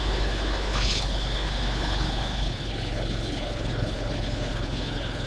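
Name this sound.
lawn mower engine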